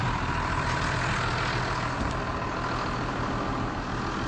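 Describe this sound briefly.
Tractor engine running steadily at a constant speed, a low even hum.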